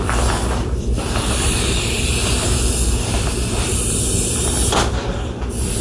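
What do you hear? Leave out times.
A vinyl inflatable palm tree being blown up by mouth.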